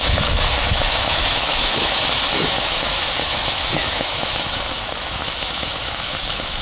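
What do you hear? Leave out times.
Milky liquid poured into a hot pan of toasted bread slices over embers, hissing and sizzling loudly as it boils off in steam.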